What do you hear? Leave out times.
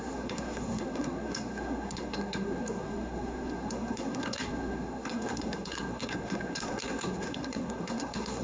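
Plastic parts of a Transformers Revenge of the Fallen Voyager Class Long Haul figure clicking and clacking as it is handled and transformed: light, irregular clicks, some in quick clusters, over a faint steady hum.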